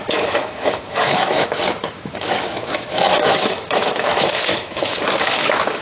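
Steel traps and their chains clinking and rattling against a wooden float board as they are handled and set, with scattered clicks and some rustling.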